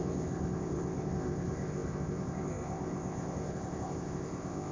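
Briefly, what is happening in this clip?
John Deere 1025R subcompact tractor's three-cylinder diesel engine running steadily at an unchanging speed while the tractor drives, heard loud and close from the driver's seat.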